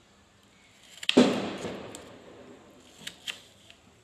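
Kitchen knife cutting a peeled potato into fingers on a bamboo cutting board. There is one loud knock about a second in that trails off slowly, and two quick knocks near the end.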